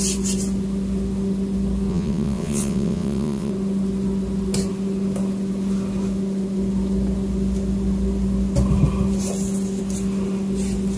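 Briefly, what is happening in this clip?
Steady low hum with a fainter higher tone above it, over a low rumble.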